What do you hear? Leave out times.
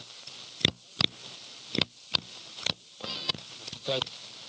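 Paranormal Systems MiniBox Plus AM ghost box sweeping the radio band.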